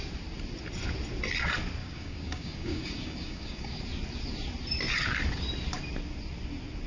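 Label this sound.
spoon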